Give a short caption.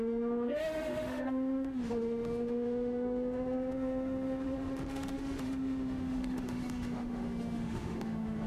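Inline-four motorcycle engine pulling through the gears. The pitch climbs and drops sharply at each upshift.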